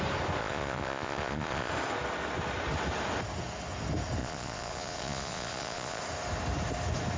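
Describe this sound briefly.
HIAB truck crane working hydraulically as the boom folds up.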